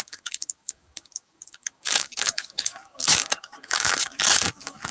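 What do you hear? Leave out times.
Plastic wrapping on trading-card packaging being crinkled and torn open by hand.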